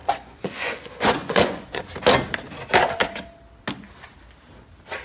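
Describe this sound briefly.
Cover over the flywheel fan of a Briggs & Stratton V-twin lawn-tractor engine being lifted off and handled: a run of knocks and rubbing.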